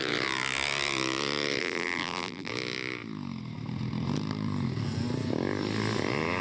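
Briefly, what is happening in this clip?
Several pit bikes racing on a dirt track, their small four-stroke single-cylinder engines revving up and down over and over as they accelerate out of turns and shift, several engines overlapping.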